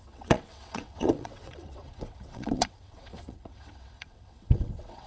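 Clicks and knocks of an outboard motor's top cowling being unlatched and lifted off the powerhead, with a heavier thump near the end.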